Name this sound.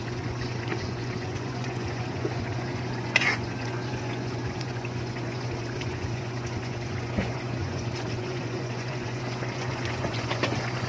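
simmering sauce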